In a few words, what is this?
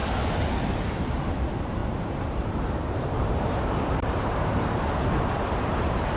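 ocean surf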